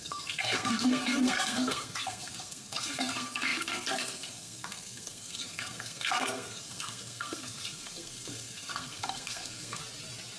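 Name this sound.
water splashing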